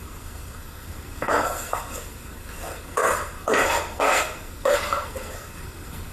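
A metal spoon knocking against a stainless steel mixing bowl as filling is scooped out: about five sharp clinks, each ringing briefly, three of them in quick succession near the middle.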